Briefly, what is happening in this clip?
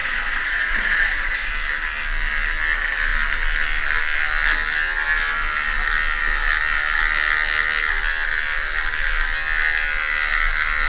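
Electric hair clipper buzzing steadily as it is run over a shaved scalp, cutting close stubble, its loudness rising and falling as it presses against and lifts off the head.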